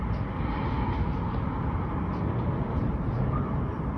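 Steady low rumble and hiss of outdoor background noise, with a few faint scattered clicks.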